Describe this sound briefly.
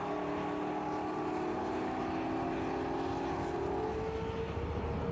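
Drag-racing cars' engines running loud and steady.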